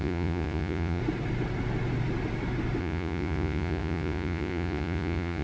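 Steady low hum under a faint even hiss, with no distinct event: room tone.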